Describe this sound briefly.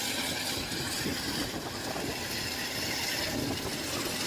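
Kubota DC-93 combine harvester running steadily while it cuts rice, a continuous engine and machinery drone, with wind on the microphone.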